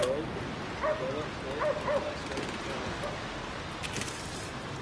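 A dog whining, a few short wavering high-pitched calls in the first two seconds or so, faint against the open-air background.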